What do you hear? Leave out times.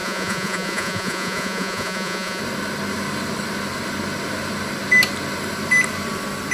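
Panasonic microwave oven running with a steady hum.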